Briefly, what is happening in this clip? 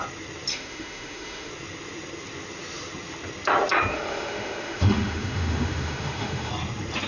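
Pot-au-feu and egg sizzling under the lid of a small aluminium pan over a high gas flame.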